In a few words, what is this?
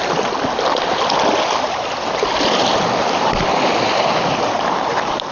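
sea waves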